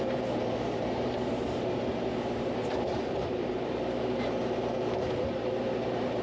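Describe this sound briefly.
Hydraulic excavator's diesel engine running steadily at working revs, with a wavering hydraulic whine and occasional light knocks.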